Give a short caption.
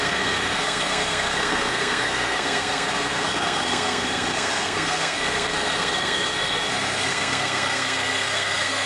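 Corded reciprocating saw running steadily and cutting through the finned metal heatsink of a JBL BPX 2200.1 car amplifier, with a steady high whine over the cutting noise. The saw runs on about 131 volts at 60 Hz taken from the amplifier's own speaker output.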